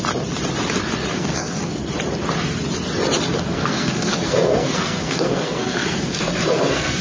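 Hands squeezing and breaking up soaked clods of red dirt in a basin of muddy water: wet squelching and small splashes, with scattered crackles from the crumbling dirt and a few louder squelches in the middle.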